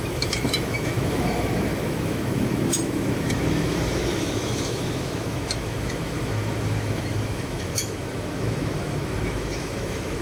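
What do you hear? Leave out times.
Scattered light metallic clinks of a hand-turned socket and extension working the bolts on a turbocharger housing, over a steady low background rumble.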